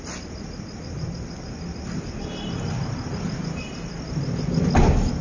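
Crickets chirring steadily in the night air, with a low background murmur and a single sharp knock about four and a half seconds in.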